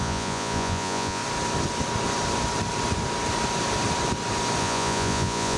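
Tow boat's engine running steadily under heavy wind buffeting on the camcorder microphone, with a constant high tone over the noise.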